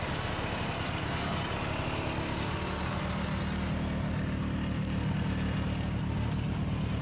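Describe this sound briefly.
Yamaha Bravo snowmobile's single-cylinder two-stroke engine running steadily under way.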